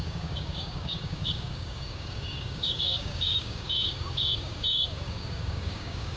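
Jet engines of a taxiing Cathay Pacific Cargo Boeing 747 freighter giving a steady low rumble. Over it, from about halfway through, comes a run of short high chirps about two a second, the loudest sound.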